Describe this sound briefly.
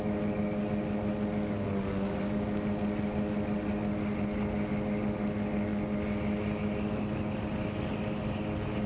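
Twinstar RC plane's twin electric motors and propellers running at cruise.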